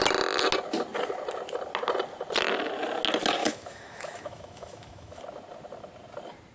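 Small toy spinning top set spinning on a hard surface with a clatter, then whirring steadily with a few clicks as it knocks about, and dying away near the end.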